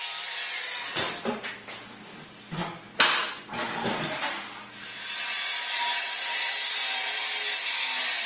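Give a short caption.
Evolution steel-cutting miter saw cutting through square steel tube.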